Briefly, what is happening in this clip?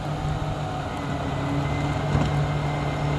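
Truck-mounted crane's diesel engine running steadily.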